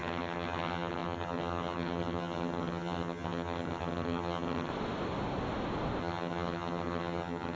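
Shallow ocean surf breaking and washing in foam right around the camera at water level, a steady rush of water.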